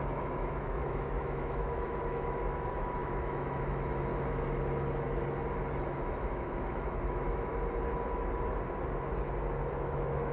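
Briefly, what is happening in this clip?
Steady highway driving noise from a moving car: tyre and road rumble with an even engine drone and a faint steady whine, unchanging throughout.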